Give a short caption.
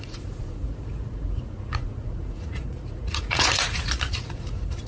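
Hands kneading and stretching a large mass of mixed slime, making scattered sticky pops and crackles.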